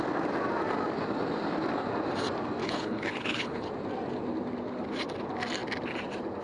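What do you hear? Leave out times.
A B&M winged roller coaster train climbing its chain lift hill: the lift chain and train give a steady clattering rattle.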